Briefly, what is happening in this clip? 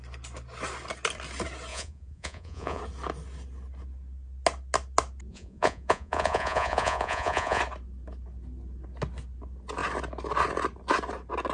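Packaging being cut open with a box cutter and torn off a plastic toy lunch box.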